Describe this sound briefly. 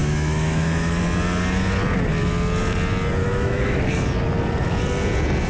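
Motorcycle engine at speed, its pitch climbing repeatedly under acceleration and dropping sharply at gear changes and braking, heard from a camera mounted on the bike, with wind rushing over the microphone.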